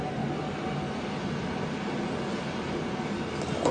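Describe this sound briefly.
Cable cut-and-strip machine running with a steady hum and a faint steady whine.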